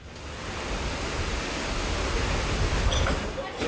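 A steady rushing noise of wind and rough sea, heaviest at the low end and slowly building, dipping just before the end.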